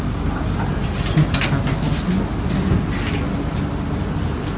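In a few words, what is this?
train door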